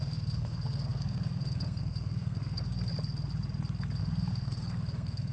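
Outboard motor running steadily at trolling speed: a low, even pulse with a thin steady high tone above it and a few faint ticks.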